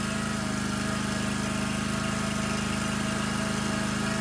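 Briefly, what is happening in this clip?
Riding lawn mower engine running at a steady speed while the mower is driven along the street, holding an even pitch with a light whine on top.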